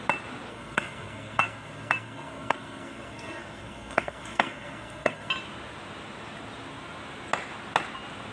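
A steel bar striking the cast front-axle hub housing of a GL300 tractor, knocking it loose from its mounting. About a dozen sharp metal knocks, each with a short ring, unevenly spaced with a pause midway.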